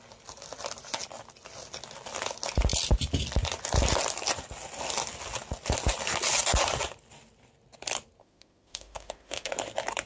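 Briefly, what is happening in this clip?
Clear plastic packaging crinkling and rustling as a phone grip in its sleeve is handled and opened over bubble wrap. It comes in several bouts with short pauses.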